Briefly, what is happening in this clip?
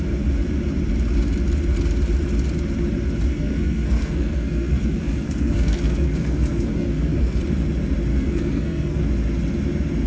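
Steady low rumble of a vehicle in motion, heard from inside, unchanging throughout.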